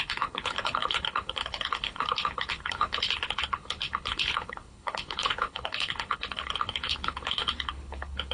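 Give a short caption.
Fast, continuous typing on a CandyBar Premium R2 mechanical keyboard with Banana Splits linear switches, lubed with Krytox 205g0 and filmed, Infinikey keycaps and shelf-liner dampening, set on a deskmat.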